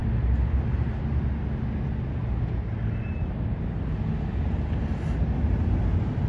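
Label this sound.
vehicle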